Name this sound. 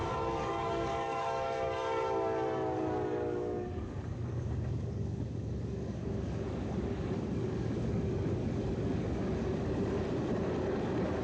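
freight train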